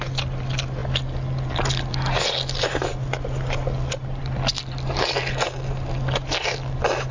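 Close-miked eating sounds: a person biting, tearing and chewing sticky braised meat off the bone, with many short wet clicks and smacks. A steady low hum runs underneath.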